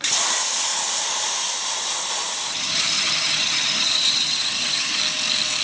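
Angle grinder starting up about half a second in and grinding the end of a 3-inch steel exhaust pipe, freehand shaping a cope so the pipe fits the fire pot; a loud, steady grinding with a high whine.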